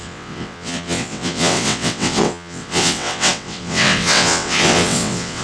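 Cardboard box being opened: a run of short rustles and scrapes of cardboard and packing tape as the box top is worked open, the loudest stroke about two-thirds of the way through.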